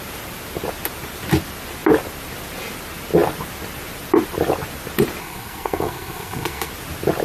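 A person gulping soda from an upturned plastic two-litre bottle: short, irregular swallowing sounds, about one a second, the loudest a little past the middle.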